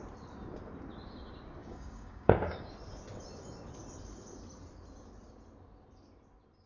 Sound effects > Other mechanisms, engines, machines
Two shots of distant gunfire. This was recorded in Provence, France. Wild boar are being hunted.